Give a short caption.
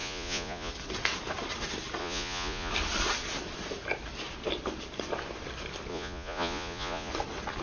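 Close-miked chewing and mouth sounds of people eating pizza: small wet clicks and smacks.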